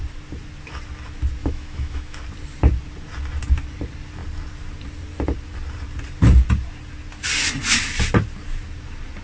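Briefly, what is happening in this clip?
Carving chisel working linden wood by hand.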